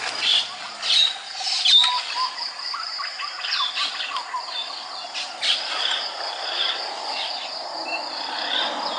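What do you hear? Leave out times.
Outdoor woodland ambience.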